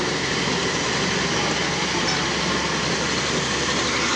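Old Komatsu D85A crawler bulldozer reversing: its diesel engine running steadily under load while the steel tracks clatter and grind over loose topsoil.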